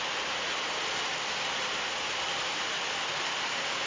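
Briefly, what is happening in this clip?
High-pressure wash wands spraying water onto a semi truck, a loud, steady hiss of spray with no letup.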